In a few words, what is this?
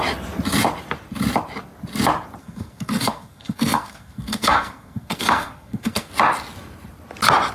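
knife chopping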